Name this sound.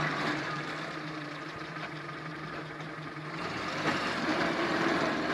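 car engine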